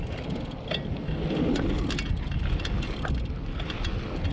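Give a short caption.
Bicycle ridden along a rough trail: chain and frame rattling, with many sharp clicks and knocks as it goes over bumps.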